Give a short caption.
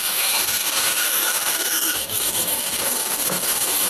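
Woodworking sounds in short edited clips: wood rubbing and being handled, a brief lull.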